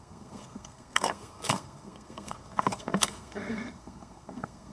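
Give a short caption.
Yellow Hunter rubber wellington boots squelching in thick wet mud as the wearer treads and steps about.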